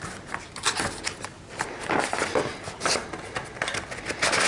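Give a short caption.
Stiff paper wrapping rustling and crackling in a run of short, irregular scratches as hands struggle to pull it off a computer water-cooling radiator.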